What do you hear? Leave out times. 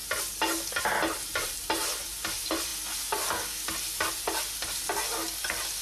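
Minced garlic sizzling in hot oil in a nonstick frying pan, with a utensil scraping and tapping the pan as it is stirred.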